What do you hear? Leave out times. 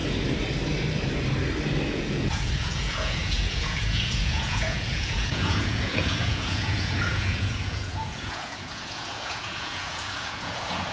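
Hot-spring water pouring steadily from a spout into an open-air bath, a continuous splashing rush.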